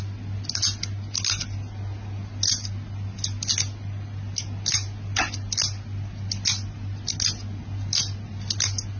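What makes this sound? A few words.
fidget toy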